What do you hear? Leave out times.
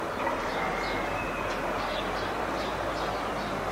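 Steady rushing jet-engine noise of an Airbus A319CJ flying overhead.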